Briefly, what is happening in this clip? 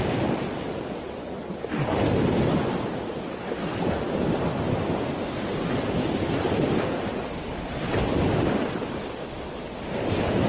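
Surf washing and wind.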